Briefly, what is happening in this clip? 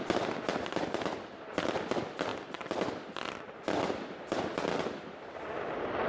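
Aerial fireworks going off.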